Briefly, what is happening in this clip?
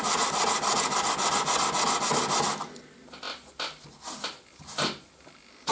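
Hand-rubbing a steel knife blade clamped in a vise with an abrasive.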